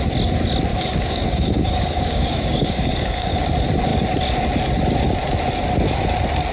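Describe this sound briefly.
A Buddy P40 being ridden along a paved road: steady road rumble with small rattles over the surface and a steady high whine.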